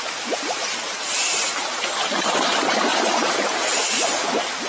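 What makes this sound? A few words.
water lapping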